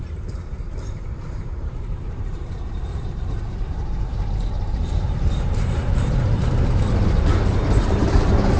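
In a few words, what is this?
diesel locomotive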